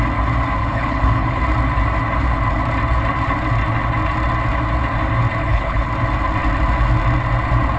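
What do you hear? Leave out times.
Straight-piped 2002 Dodge Ram Cummins 5.9 L inline-six turbodiesel exhaust, heard from just beside the 4-inch straight pipe's tip as the truck cruises, a steady low rumble.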